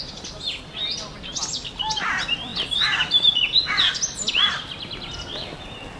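Songbirds singing in the trees, a busy run of quick chirps and whistled sliding notes that is loudest in the middle, thinning to a few quieter calls over the last couple of seconds.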